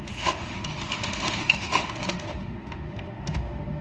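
Close-up eating noises: a dense run of quick, crackly clicks from chewing and handling food, thinning out after about two and a half seconds.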